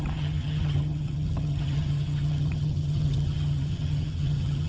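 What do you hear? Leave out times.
Personal watercraft engine running steadily at speed, with water rushing and spraying off the hull.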